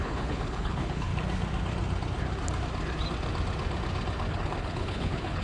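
An engine idling steadily: a low, even rumble with no change in speed.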